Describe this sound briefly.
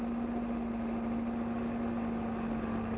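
Kubota M7 tractor's diesel engine running at a steady speed, heard from beneath the chassis, with one even hum and low rumble that do not change.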